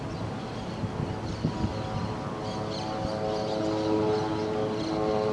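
Distant aircraft engine hum, a steady pitched drone that comes in about one and a half seconds in and grows louder toward the end.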